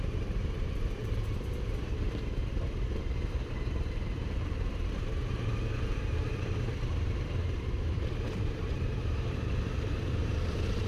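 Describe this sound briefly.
Motorcycle engine running steadily while riding, over a continuous low rumble.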